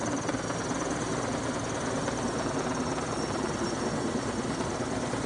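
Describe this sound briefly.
Heavy-lift crane helicopter hovering close overhead under a slung load, its rotor and engines running steadily and loud, with a steady high whine over the rotor noise.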